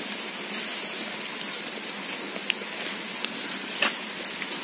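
Steady faint outdoor hiss with scattered light clicks and crackles from dry leaf litter and handling, the sharpest about four seconds in.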